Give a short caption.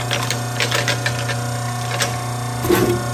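A steady electric hum with scattered light metallic clicks and clinks over it.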